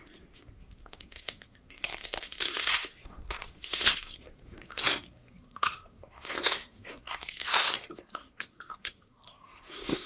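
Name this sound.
chewing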